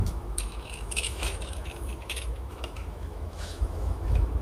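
A coiled coaxial cable with metal end connectors being handled: scattered light clicks and clinks, over a low wind rumble on the microphone.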